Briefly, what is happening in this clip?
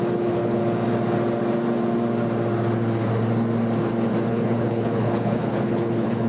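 Riding lawn mower engine running steadily under way on the lawn, heard from the driver's seat as a loud, even hum that holds one pitch with only slight wavering.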